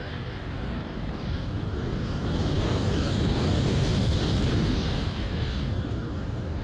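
Wind rushing over the onboard camera of a Multiplex Opterra electric flying wing in flight. The thin whine of its electric motor rises in pitch about two seconds in and falls away again about five seconds in.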